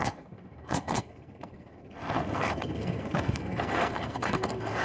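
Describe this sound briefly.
Pneumatic coil roofing nailer firing nails through asphalt shingles.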